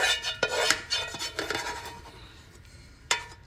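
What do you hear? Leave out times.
A utensil scraping thick, creamy chili out of a dark non-stick pot into a glass baking dish, in several rough scraping strokes.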